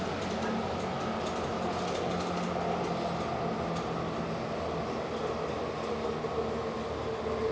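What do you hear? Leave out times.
Athens Metro Line 1 train running, heard from inside the carriage: a steady rumble of wheels on track with a steady hum. A few brief high clicks come through at intervals.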